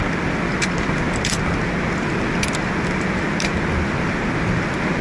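Steady fan-like noise of the shop, with a few sharp metallic clicks from hand tools on the rocker arm bolts of an International Harvester D-179 diesel engine.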